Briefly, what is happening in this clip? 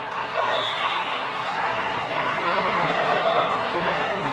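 Crowd of spectators and players shouting and calling during a volleyball rally in a large echoing hall.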